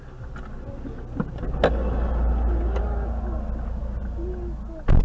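Dashcam microphone pickup after a road crash: a low rumble that swells about one and a half seconds in, with short wavering tones over it, and one loud sharp knock near the end.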